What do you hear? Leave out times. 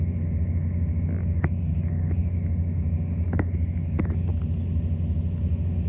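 Class 170 Turbostar diesel multiple unit running at speed, heard inside the passenger cabin: a steady low drone of its underfloor diesel engine and wheels on the rails.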